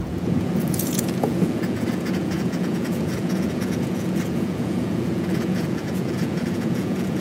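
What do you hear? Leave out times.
Pencil scratching on paper with light clicks and scrapes as steel saw plates, the wooden tote and a tape measure are handled on the workbench, over a steady low hum.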